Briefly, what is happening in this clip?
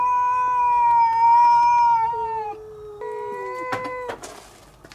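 Two domestic cats, a calico and a brown tabby-and-white, caterwauling at each other in a territorial standoff before a fight: one long drawn-out yowl.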